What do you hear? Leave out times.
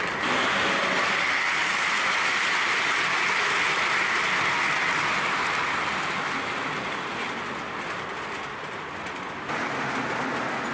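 O-gauge model trains running on three-rail track.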